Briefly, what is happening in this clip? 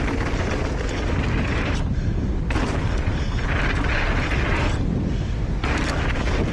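A mountain bike descending a dirt downhill trail at speed: constant wind rumble on the microphone under stretches of rushing tyre and drivetrain noise.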